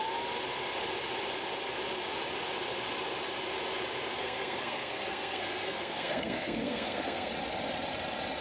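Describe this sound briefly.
Leaf blower used as a starter, running with a steady whine as it blows air through a homebuilt turbocharger-based turbojet.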